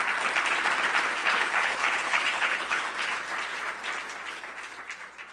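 Audience applauding, the clapping thinning out and fading over the last couple of seconds.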